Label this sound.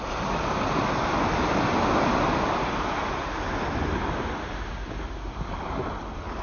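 sea waves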